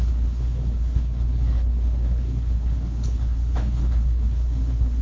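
Classroom room tone: a steady low hum, with a few faint rustles and soft clicks about the middle.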